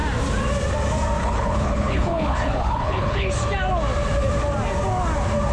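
Several riders screaming and yelling on a fast-spinning fairground ride, over heavy wind rumble on the microphone.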